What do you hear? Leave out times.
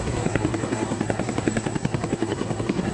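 Half-scale radio-controlled Bell 412 model helicopter flying, its rotor chopping rapidly and evenly, with a thin high whine held steady over it.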